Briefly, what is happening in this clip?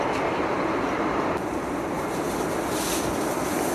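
Steady cabin noise of a Boeing 777 in cruise: engine and airflow noise inside the passenger cabin.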